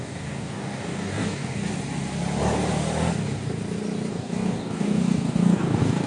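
A small engine running steadily, growing louder near the end.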